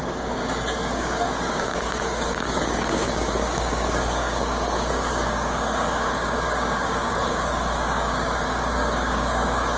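Steady background hiss with a constant low hum, and a few faint clicks about one and a half to two and a half seconds in.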